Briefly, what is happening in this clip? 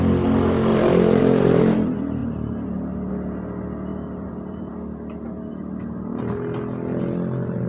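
Road traffic passing close by: vehicle engines come and go in several swells.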